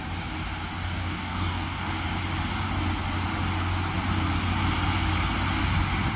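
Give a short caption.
Mitsubishi Fuso FN 527 truck's diesel engine working uphill toward the listener, a low steady drone that grows louder as it approaches.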